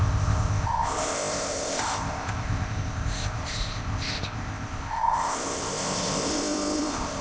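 Electric motor and propeller of an RC Cessna model plane whining at full throttle in two runs, a short one and then a longer one for the hand launch, each settling to a steady pitch. The owner thinks the motor is underpowered.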